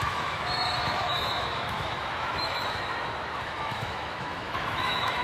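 Steady din of a large hall full of volleyball games: balls being struck and bouncing, with voices of players and spectators mixed in.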